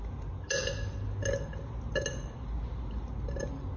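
Glass pipette clinking against a glass test tube: one sharp, ringing clink about three-quarters of a second in, then two lighter clinks, with faint ticks near the end.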